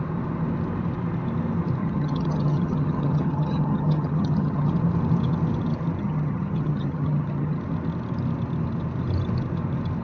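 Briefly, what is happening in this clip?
Car driving on a road, heard from inside the cabin.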